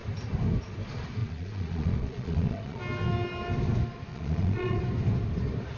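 A train horn sounds one long blast, then a short second blast about a second later, over a low rumble.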